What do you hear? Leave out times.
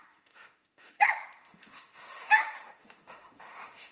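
Puppies wrestling in play.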